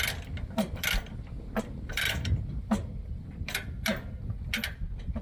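Ratchet chain binder being cranked to tighten a tie-down chain, its pawl clicking in an uneven run of sharp clicks, about two a second.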